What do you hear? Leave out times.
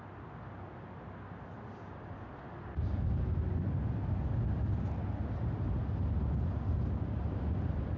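Strong wind buffeting the microphone.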